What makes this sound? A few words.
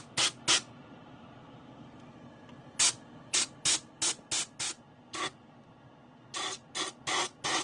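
air blow gun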